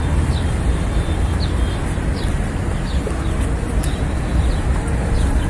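Small birds chirping: many short, quick calls that slide downward in pitch, scattered throughout, over a steady low rumble.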